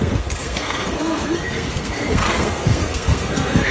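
A horse whinnies faintly about a second in, with distant voices in the background.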